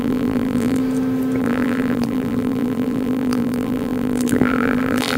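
Steady electrical hum from the soldering bench, with faint clicks and a brief soft sizzle about two seconds in as a soldering iron melts solder onto the pads of a flight-controller board. A sharper click comes near the end.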